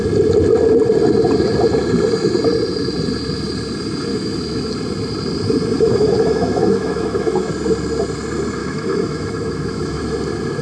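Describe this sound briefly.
Muffled underwater noise through an action camera's waterproof housing: a dense, steady low rumble with bubbling from the air-fed diving helmets, plus a faint steady hum.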